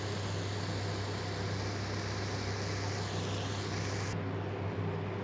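Steady kitchen background noise, an even hiss over a low hum, with the pot of masala cooking on the stove. The highest part of the hiss cuts off suddenly about four seconds in.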